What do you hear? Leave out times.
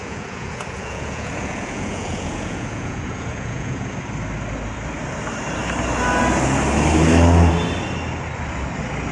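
Steady road-traffic noise, with one motor vehicle passing close by.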